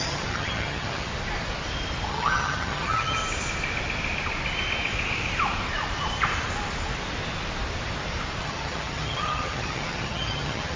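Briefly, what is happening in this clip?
Several forest birds calling in an early-morning chorus.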